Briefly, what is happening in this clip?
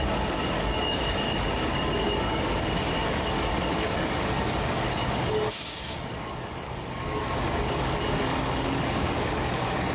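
A Northern diesel multiple unit running at the platform.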